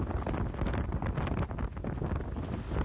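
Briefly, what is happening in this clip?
Typhoon wind buffeting the microphone in uneven gusts: a loud, low rumble.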